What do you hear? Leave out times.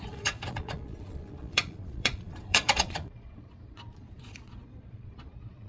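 Hand tools clinking and clanking on the steel front suspension of a Mahindra Bolero as a wrench works the parts.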